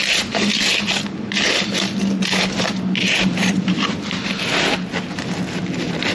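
Irregular scraping and rubbing as a succulent clump is worked loose from its pot, the root ball stuck in old soil that has set hard.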